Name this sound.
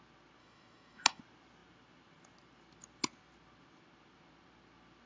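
mouse click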